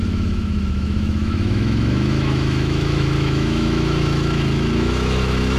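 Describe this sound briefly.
ATV engine running while the quad rides along a trail.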